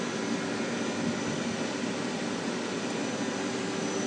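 Steady machine hum and hiss from a powered-up 2001 Topper TNL-100A CNC turning center, with a faint high whine over it.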